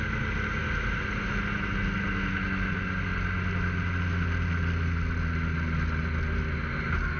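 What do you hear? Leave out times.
The filming vehicle's engine pulls away from a standstill and accelerates.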